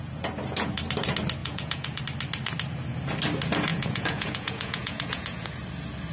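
Rinnai gas stove's spark igniter clicking rapidly, about eight to ten clicks a second, in two runs of about two seconds each as the two burners are lit one after the other.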